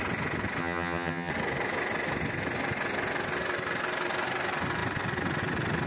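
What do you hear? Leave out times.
Toyota Bandeirante's four-cylinder diesel engine idling steadily with the hood open.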